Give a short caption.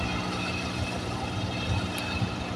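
An engine running steadily at an even speed, a low hum without changes.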